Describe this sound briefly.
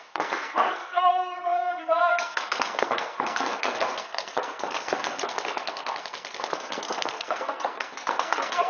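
Reball markers firing reusable rubber balls in rapid streams of shots in an indoor sports hall, breaking off briefly a few times, with shouted voices between the volleys.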